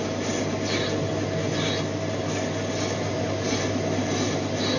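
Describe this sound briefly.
Metal lathe running under a cut: a steady hum from the spindle and gearing, with a hissing, scraping sound from the turning tool cutting a steel bar that swells and fades as the cut goes on.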